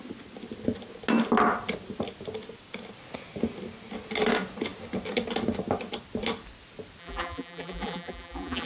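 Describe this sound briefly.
Irregular clinks, taps and knocks of a screwdriver and the metal parts of a folded light stand being handled on a wooden tabletop while its base screws are taken out.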